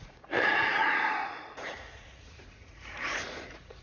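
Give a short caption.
A man's heavy breathing.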